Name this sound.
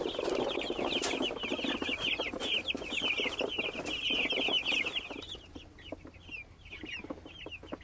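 chickens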